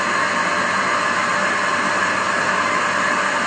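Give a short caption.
Steady, even hiss of compressed air running a small homemade oscillating engine model, with the air compressor that feeds it running.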